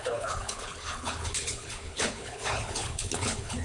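A few short, sharp computer clicks from a mouse or keyboard as a website search is run, over a steady low hum.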